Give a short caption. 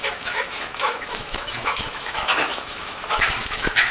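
Two dogs, a black-and-tan Shiba Inu and a tan dog, play-wrestling on a tile floor: scuffling with many quick clicks and taps of claws on tile, mixed with the dogs' short vocal noises.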